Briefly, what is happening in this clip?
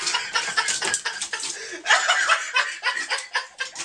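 People laughing in short, breathy, irregular bursts.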